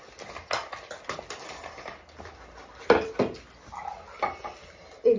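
Spoons and forks clicking and scraping on plates as several people eat noodles, with a couple of short vocal sounds a little past halfway.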